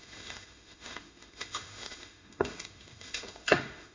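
Plastic cling wrap rustling and crinkling as it is peeled off a bowl of raw chicken, then two sharp knocks near the end, the second louder, as the ceramic bowl is set down on a wooden cutting board.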